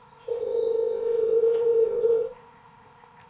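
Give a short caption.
Ringback tone of an outgoing call heard through a cell phone's speakerphone.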